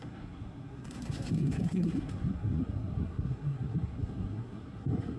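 Pickup truck engine idling, with a rapid clicking rattle for about a second, about a second in, and low rumbling surges.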